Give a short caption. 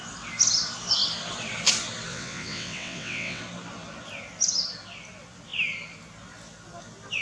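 Birds chirping: a dozen or so short, high calls that each sweep downward, coming at irregular intervals.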